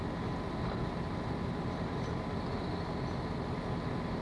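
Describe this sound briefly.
Steady low rumble with a constant hum, from distant machinery, with a faint steady higher tone over it.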